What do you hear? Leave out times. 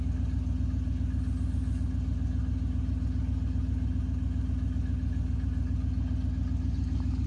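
1981 Chevrolet C70 truck's 6.0-litre eight-cylinder gasoline engine idling steadily.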